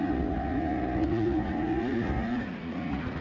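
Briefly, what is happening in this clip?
2024 KTM 300 XC-W two-stroke engine with an FMF Fatty pipe and Powercore silencer, revving up and down constantly under throttle.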